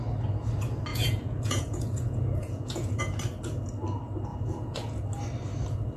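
Metal spoon and fork clinking and scraping against a glass bowl of noodle soup: a string of light, irregular clinks. A steady low hum runs underneath.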